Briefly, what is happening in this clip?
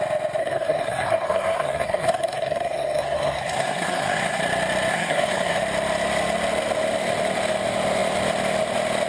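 Single-cylinder four-stroke Honda engine of a Senior Honda quarter midget, heard from an onboard camera, running steadily at moderate speed with little revving.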